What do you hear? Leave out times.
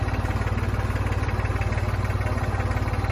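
Small motor of a homemade toy tractor running with a fast, even rattle as it pulls a cultivator attachment through soil.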